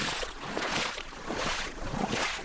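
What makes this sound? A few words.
footsteps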